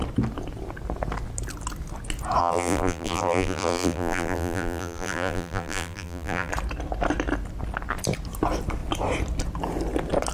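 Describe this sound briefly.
Close-miked chewing and biting: wet mouth clicks and smacking as a person eats soft stuffed buns.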